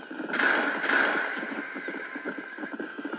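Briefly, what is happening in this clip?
Horse hooves clip-clopping in a fast, even patter.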